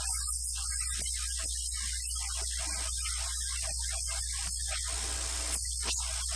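Steady low electrical mains hum, with faint broken hiss and crackle above it.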